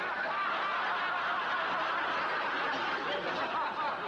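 Studio audience laughing: a sustained, even wave of laughter from many people that holds steady for the whole few seconds.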